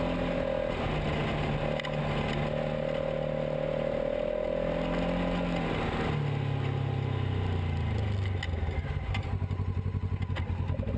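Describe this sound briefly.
Polaris RZR XP 900 side-by-side's twin-cylinder engine running while driving a rough dirt trail, its pitch stepping up and down with the throttle, with rattles and knocks over the bumps.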